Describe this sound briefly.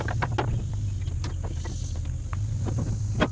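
Scattered clicks and knocks of ratchet-strap hooks and buckles as the straps are unhooked and dropped into a steel truck bed, over a steady low hum.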